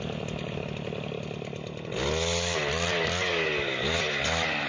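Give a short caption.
Small two-stroke engine of a handheld power tool, such as one used for cutting cover-crop biomass.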